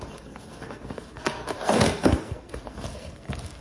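Paper and plastic packaging rustling and crinkling as a parcel is unpacked, in short scattered bursts that are loudest about two seconds in.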